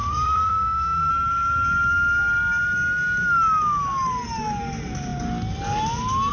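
A siren wails slowly: it climbs, holds its high note for about three seconds, sinks to a low note about four and a half seconds in, and climbs again near the end. A pack of motorcycle engines rumbles underneath.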